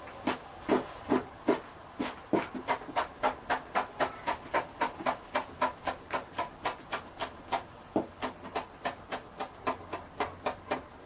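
Chef's knife slicing rolled perilla leaves into thin strips on a plastic cutting board: a steady run of knife taps on the board, about three a second, starting about half a second in.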